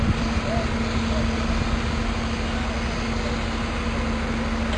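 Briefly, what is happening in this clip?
Fire engine running at a fire scene: a steady low engine drone with a held hum over a broad hiss.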